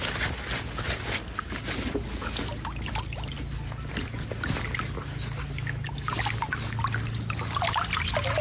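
Lake water sloshing, splashing and trickling as a carp is released from a wet landing net at the water's edge, with scattered drips and small splashes that get busier toward the end.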